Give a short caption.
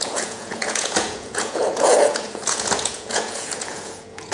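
Clear plastic gift bag crinkling and rustling under the hands, with scissors cutting the ribbon ends and drawing along them to curl them. The sound is a string of irregular rustles and small clicks, with a few louder crinkles.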